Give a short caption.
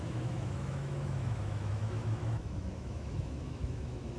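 Steady low road rumble inside a moving car.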